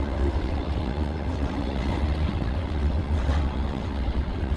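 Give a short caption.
Freight wagons of a long container train rolling past, with a steady heavy rumble and the clickety-clack of wheels over rail joints.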